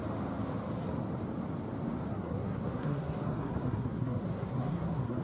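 Steady road traffic noise from cars and motorbikes on a busy street.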